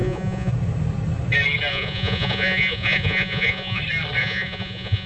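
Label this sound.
two-way radio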